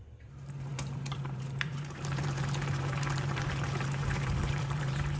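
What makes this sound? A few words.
boiling pan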